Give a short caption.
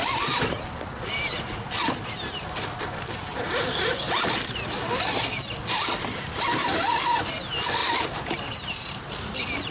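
Electric motor and geared drivetrain of a scale RC rock crawler whining in short stop-start bursts as it is throttled over rocks.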